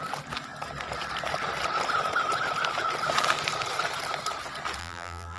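Small electric motor and gears of a 1/18 PXtoys 9303 4x4 RC truck whining as it drives, the pitch wavering up and down with the throttle, over the crunch and clatter of the tyres on loose gravel.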